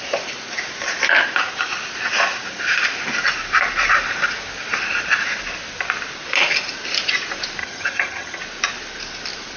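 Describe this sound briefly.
Small scissors snipping linen tape, among irregular light taps, clicks and paper rustles of a book block and its boards being handled on a cutting mat.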